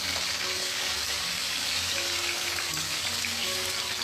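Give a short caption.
Marinated chicken pieces sizzling steadily in hot oil in a nonstick frying pan over a high flame.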